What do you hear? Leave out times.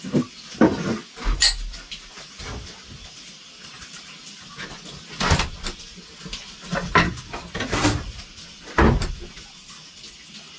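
Irregular knocks and clatter with quiet gaps between.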